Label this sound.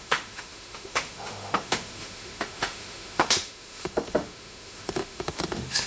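footsteps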